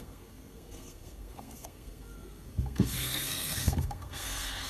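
Rubbing and scraping handling noise in two stretches, the first starting about three seconds in with a few low thumps, the second shorter one near the end; before that only faint room tone.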